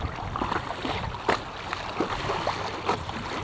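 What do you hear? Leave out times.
Choppy river water rushing and splashing around an iRocker inflatable stand-up paddleboard drifting through a riffle, with frequent irregular slaps of water against the board. Wind buffets the microphone.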